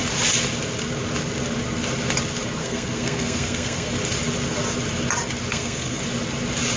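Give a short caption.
Bracken fern stems sizzling in oil as they are stir-fried in a nonstick wok and tossed with a wooden spatula.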